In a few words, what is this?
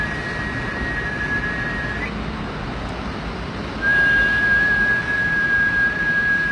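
whistling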